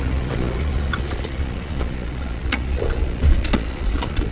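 A few faint, scattered clicks and rattles of plastic connectors and a wiring harness being handled, over a low steady hum.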